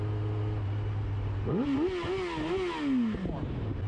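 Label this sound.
motorcycle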